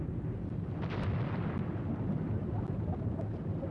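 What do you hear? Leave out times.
Volcanic eruption.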